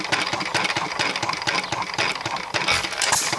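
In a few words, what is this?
hit-and-miss engine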